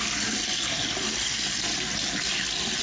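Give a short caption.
Tap water running steadily into a sink, splashing over a hand and small squishy toys held under the stream as the soap is rinsed off them.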